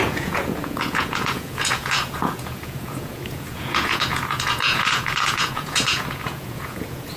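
Toy poodle eating its dinner from a plastic bowl: faint quick crunches and clicks, in one spell about half a second in and another from about three and a half to five and a half seconds in.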